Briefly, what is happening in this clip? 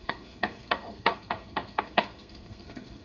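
Fried rice being stir-fried with a wooden spatula in a nonstick frying pan: quick runs of clacks and scrapes from the spatula against the pan.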